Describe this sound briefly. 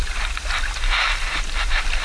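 Canoe paddle strokes through water.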